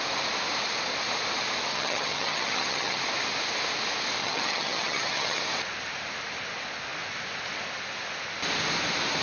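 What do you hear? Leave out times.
Kozjak waterfall and its cascades: a steady rush of falling water, loud, whose level steps up or down suddenly a few times.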